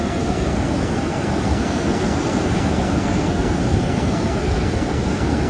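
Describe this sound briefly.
Steady, even rush of water running without a break.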